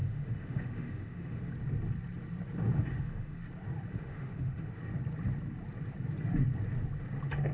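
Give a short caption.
Viper 640 sport boat sailing fast: a steady low rumble of wind buffeting the deck-mounted camera's microphone and water rushing along the hull, with occasional sharp knocks from the rigging and crew.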